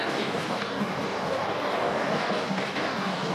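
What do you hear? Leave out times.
Running noise inside an AC chair car of a moving express train.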